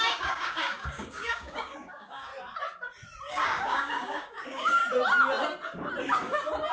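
People laughing hard, a woman's open-mouthed laughter among them, in repeated bursts mixed with a few exclamations.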